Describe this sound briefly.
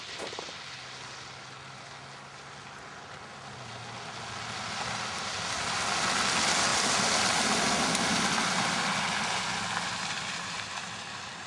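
A car driving past on the road.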